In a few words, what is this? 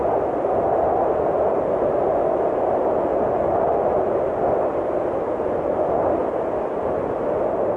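sound effect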